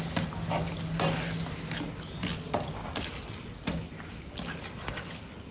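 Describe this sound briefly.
Close-miked eating sounds: wet chewing with irregular mouth clicks and smacks as rice, curry and fish are eaten.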